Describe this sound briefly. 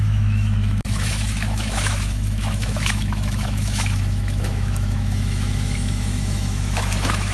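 Water splashing and sloshing as a fishing net full of small fish is swished and shaken in shallow pond water, over a steady low hum like a running motor.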